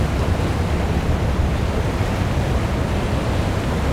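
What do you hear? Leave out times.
Steady rushing of a creek running in flood, high brown water pouring past trees and over its banks, with a low rumble underneath.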